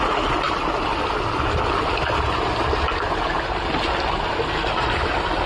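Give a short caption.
Steady rush of water draining out of a backyard fish pond and running off across the ground.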